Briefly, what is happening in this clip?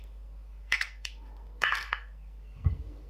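Balloon whisk with coated wires beating butter and sugar in a glass bowl.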